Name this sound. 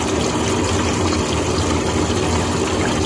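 washing machine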